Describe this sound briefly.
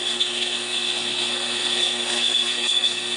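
Central Machinery 10-inch benchtop drill press running under load, a large twist bit cutting into steel tubing lubricated with thread-cutting oil, with a steady high-pitched whine over the machine's hum.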